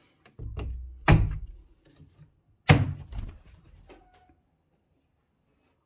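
Two loud knocks about a second and a half apart, each with a low rumble after it.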